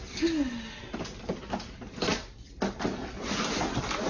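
Cardboard flaps of a mattress shipping box being handled and lifted: a series of short knocks and scrapes, the loudest a little past halfway.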